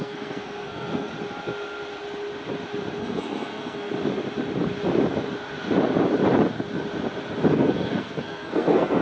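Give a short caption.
Airbus A340-500's four Rolls-Royce Trent 500 turbofans running at taxi power as the airliner taxis, a steady whine over a jet rush.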